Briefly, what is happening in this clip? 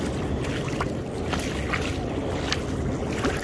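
Shallow water sloshing and splashing irregularly around legs wading through it, over a steady rumble of wind on the microphone.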